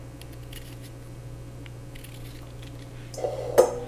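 Vegetable peeler scraping the skin off a fresh ginger root in short, light strokes, with a sharper click near the end.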